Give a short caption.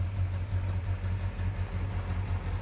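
Dodge 440 V8 of a 1969 Charger R/T idling steadily.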